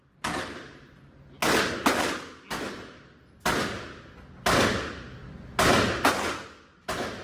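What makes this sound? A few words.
rifle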